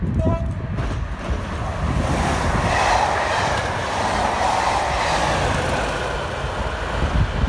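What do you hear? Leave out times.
Diesel locomotive hauling a rake of test coaches passing close at speed.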